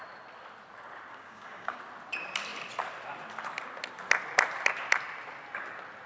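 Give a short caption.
Table tennis rally.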